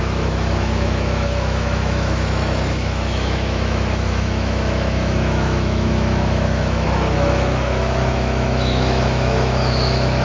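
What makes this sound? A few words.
engine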